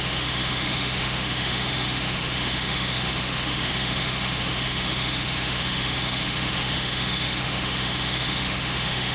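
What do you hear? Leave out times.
P-51 Mustang's Packard Merlin V12 engine running steadily in flight, heard from inside the rear cockpit: an even low drone under a constant hiss.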